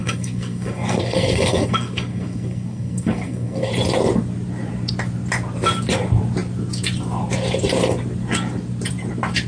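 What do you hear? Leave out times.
Metal chopsticks and spoons clicking and clinking now and then against ceramic bowls and plates, in scattered light taps with pauses between.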